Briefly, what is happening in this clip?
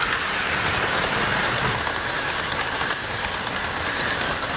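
HO scale model passenger trains running past at speed: a steady rolling clatter of metal wheels on the track.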